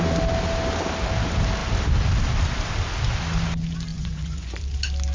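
Steady heavy rain falling, which cuts off sharply about four seconds in, leaving a low steady drone.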